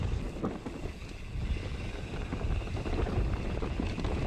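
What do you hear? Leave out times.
Mountain bike rolling fast down a rocky dirt trail: a continuous rush of wind on the action camera's microphone, with the tyres grinding over loose stones and the bike knocking and rattling over bumps throughout.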